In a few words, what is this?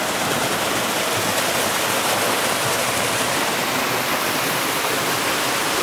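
river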